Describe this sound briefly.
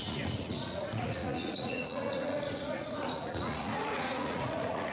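A basketball bouncing on the hardwood floor of a school gym, with players' and spectators' voices echoing through the large hall.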